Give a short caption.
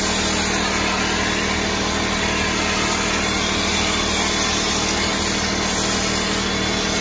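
Pressure washer running with a steady motor hum under the hiss of a foam cannon spraying soap foam onto a vehicle.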